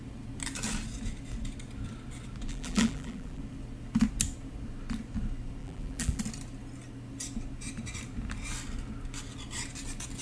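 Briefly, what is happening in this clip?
Fine wire being pulled through and coiled around a wire-wrapped ring band, making faint irregular scrapes and small metallic ticks as it drags against the metal. A low steady hum runs underneath.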